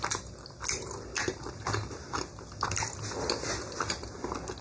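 Close-up biting and chewing of a deep-fried egg roll stuffed with fufu, with a few sharp crunches of the crisp wrapper scattered among wet mouth sounds.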